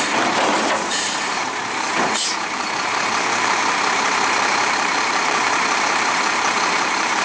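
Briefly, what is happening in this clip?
Volvo WX64 front-loader garbage truck with a Maxon body running its engine and hydraulics as the front forks lift a wheeled cart over the cab and tip it into the hopper. It is a loud, steady mechanical noise.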